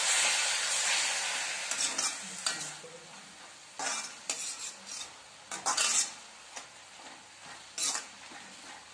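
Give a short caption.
Vegetables stir-frying in an iron kadhai.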